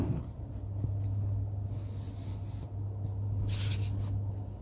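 Ballpoint pen scratching and rubbing across paper in a few short strokes, over a steady low hum.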